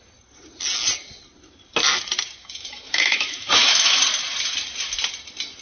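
Black nylon zip tie being pulled tight around chain-link fence posts, its teeth ratcheting through the lock: a short zip about a second in, a few clicks near two seconds, then a longer rasping ratchet from about three seconds to five and a half.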